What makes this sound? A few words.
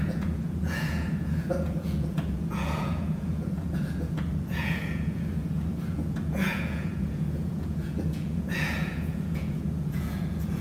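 breathing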